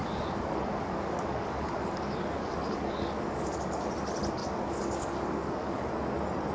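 Steady outdoor noise with short, high bird chirps here and there.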